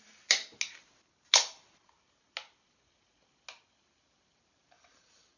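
A screwdriver jabbed into a shaken aluminium soda can, followed by the can being opened for shotgunning: a few sharp metallic pops and clicks, the loudest about a second in with a short fizzing hiss, then two lighter clicks.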